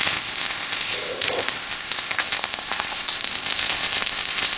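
Wood campfire crackling and popping under a frying pan of minced meat and eggs, with sharp irregular snaps that come thicker in the second half.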